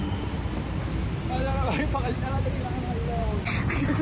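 Steady low rumble of street traffic, with voices talking briefly in the middle and a short rustling burst near the end.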